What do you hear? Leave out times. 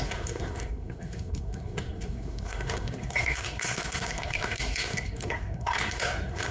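Hands working a motorcycle's wiring and fastening a zip tie around the wires: irregular small clicks, ticks and rustles of plastic and wire, coming in clusters, over a faint low hum.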